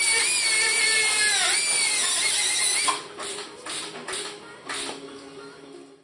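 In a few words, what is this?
welding torch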